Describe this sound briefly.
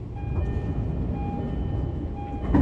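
E231 series electric commuter train, heard from inside a motor car, creeping to a stop.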